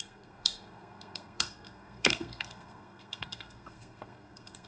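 Irregular sharp clicks and small clatters of 3D-printed plastic parts and small metal fittings being handled and fitted together by hand. The loudest clatter comes a little over two seconds in.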